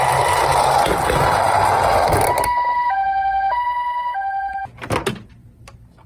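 Toy ambulance's battery-powered siren sounding from its small speaker while the plastic minicar rolls down a wooden slope with a rattle, a few sharp knocks by about two seconds in. The siren then plays clearly as a two-note high-low pii-poo alternating a little over once a second, cuts off about four and a half seconds in, and after a short quiet a rustling noise starts near the end.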